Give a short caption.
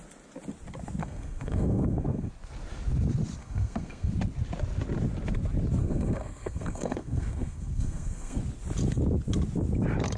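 Wind buffeting the microphone in uneven low rumbles, with rustling and footsteps as the camera is carried through dry grass.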